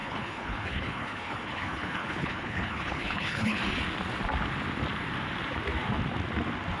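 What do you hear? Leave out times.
Steady road traffic noise from a busy city road, with wind on the microphone.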